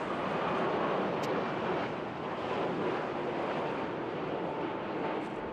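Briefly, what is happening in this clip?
Boeing 787-9 jet engines at approach power as the airliner passes low on final approach to land.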